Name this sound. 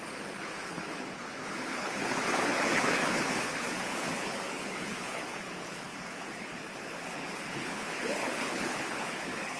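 ocean waves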